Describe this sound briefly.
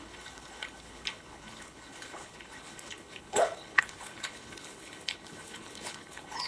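Wirehaired dachshund puppies eating soft food from a bowl, a steady run of small clicks and smacks from their mouths.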